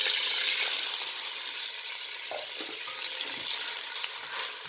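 Hot desi ghee with green cardamom pods sizzling and crackling in a steel pot. About halfway in come a few soft knocks as sugar goes into the ghee and a wooden spoon stirs it.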